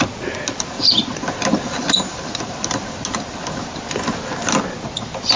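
Socket on a speed brace turning the nut on a motorcycle side-stand pivot bolt: faint, irregular light metal clicks and clinks, with a sharper tick about two seconds in.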